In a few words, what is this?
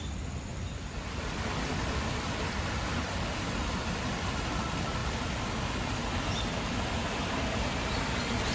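stream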